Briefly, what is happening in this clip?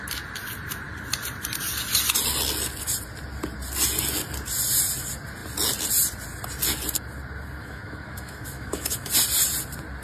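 Close-miked handling of paper and plastic packaging: rustling, crinkling and scraping with many small scattered taps and clicks as printed wrapping paper and cellophane are folded and smoothed.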